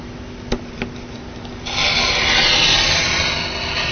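Rotary cutter blade rolling through fabric on a cutting mat along an acrylic ruler: one rasping cut stroke of about a second and a half, starting about two seconds in. A light tap comes a little before it.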